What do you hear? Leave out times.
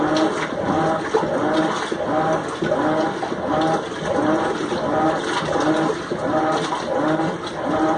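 Whirlpool Xpert System Smart Load top-load washing machine agitating a load in water during the wash cycle: a steady, rhythmic back-and-forth hum from the drive, with water swishing on each stroke.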